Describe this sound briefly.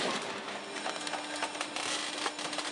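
A scrapped car body being crushed in a hydraulic scrap-metal baler: dense, irregular crackling, snapping and creaking of sheet metal giving way.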